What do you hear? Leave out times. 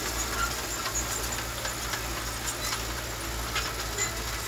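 Heavy diesel earthmoving machinery running steadily with a deep engine rumble, with a few sharp knocks along the way.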